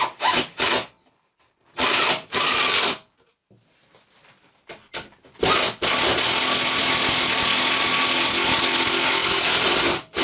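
Cordless drill-driver driving stainless steel bolts through a wooden rail into threaded inserts, run in short trigger bursts at first, then one long steady run of about five seconds, then two short bursts near the end.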